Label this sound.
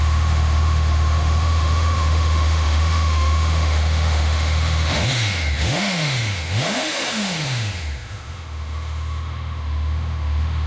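motorcycle engine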